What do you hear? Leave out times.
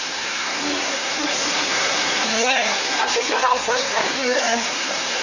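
Hand-held hair dryer running steadily.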